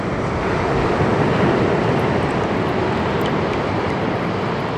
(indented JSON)
{
  "title": "Point Reyes, Drakes beach, Bay Area, California",
  "date": "2010-04-13 05:33:00",
  "description": "creek rushing through a beach and running straight into waves of Pacific",
  "latitude": "38.02",
  "longitude": "-122.97",
  "altitude": "35",
  "timezone": "US/Pacific"
}